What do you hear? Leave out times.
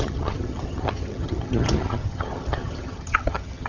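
Close-up eating sounds: biting into and chewing a breadcrumb-coated fried cheese corn dog, with crisp crunches of the crust and wet chewing, repeated throughout.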